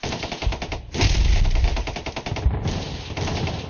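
Rapid bursts of sharp, gunfire-like cracks, about a dozen a second, loudest in the first half, with a brief break about two-thirds of the way through.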